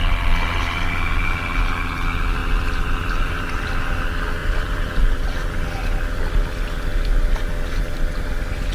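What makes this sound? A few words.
motorboat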